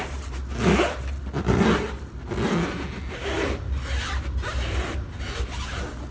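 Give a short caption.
Latex-gloved hands rubbing and gripping a large clear confetti-filled latex balloon: a run of irregular rubbing strokes.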